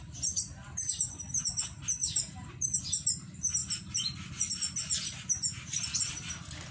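Small aviary finches calling: a busy stream of short, high chirps, many in quick pairs and runs, over a steady low hum.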